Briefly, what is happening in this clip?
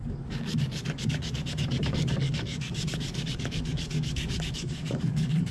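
Hand sanding of a new hickory hatchet handle with 120-grit sandpaper.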